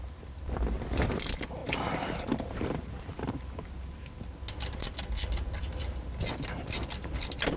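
Hand ratchet with an extension and 13 mm socket loosening the stock shifter bolts: runs of quick metallic clicks, thickest in the second half, with some tool clatter.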